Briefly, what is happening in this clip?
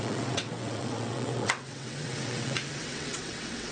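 Woodworking band saw running and cutting a block of wood.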